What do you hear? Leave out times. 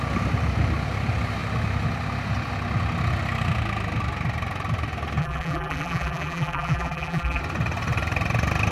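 Swaraj 744 XT tractor's three-cylinder diesel engine running steadily under load as it pulls a cultivator through flooded paddy mud on cage wheels.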